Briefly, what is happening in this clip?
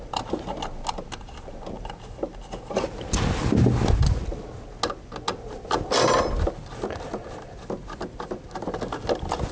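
Hands handling a sheet-metal control box cover and putting its screw back in: scattered light clicks and taps.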